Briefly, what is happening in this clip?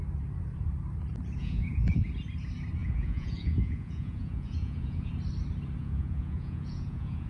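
Small birds chirping on and off over a steady low hum.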